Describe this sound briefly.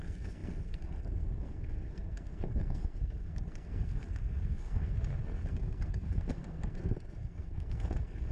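Wind rumbling on the microphone of a mountain bike's riding camera, with the bike rattling over a rough dirt singletrack and scattered clicks and knocks from the frame and drivetrain.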